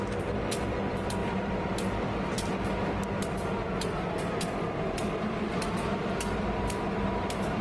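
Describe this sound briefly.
Two diesel-electric locomotives running at low speed, their engines a steady hum.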